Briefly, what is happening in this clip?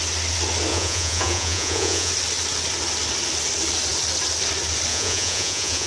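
Chicken, ginger-garlic paste and green chillies sizzling in hot oil in a large metal pot, with a wooden spoon clicking and scraping against the pot as it is stir-fried.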